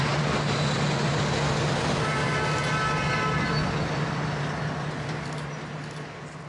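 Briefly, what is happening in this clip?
Diesel locomotive engine running with a steady low drone as the train rolls slowly with its freight cars.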